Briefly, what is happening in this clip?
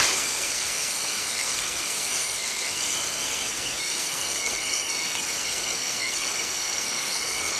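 Handheld electric diamond core drill boring into a rock wall: a steady high-pitched whine of the motor and bit grinding stone. It is broken by several short, abrupt gaps of silence.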